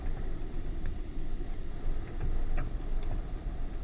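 Wind buffeting an outdoor camera microphone: a loud, gusty low rumble. A few faint sharp knocks from the tennis rally, ball hits and bounces, come through near the end.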